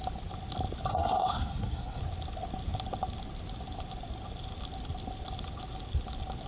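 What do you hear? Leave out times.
Underwater ambience heard through a camera's dive case: a steady water wash dotted with many small crackling clicks, over a faint steady hum.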